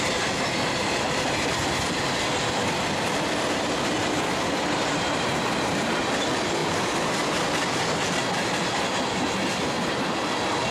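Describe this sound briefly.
Tank cars of a Norfolk Southern manifest freight train rolling steadily past, their steel wheels rumbling and clattering over the rails.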